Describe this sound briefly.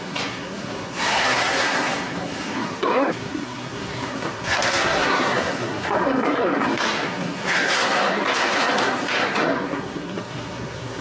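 Expanded-metal cooking grates scraping along their rails and clanking as they are slid into a steel offset smoker's chamber, several times over, with sharp metal knocks between the scrapes.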